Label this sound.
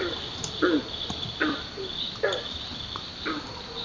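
beaver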